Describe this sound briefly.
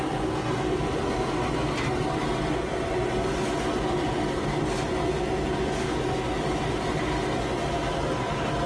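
Glass-bead blast cabinet running: a steady mechanical drone with a low hum.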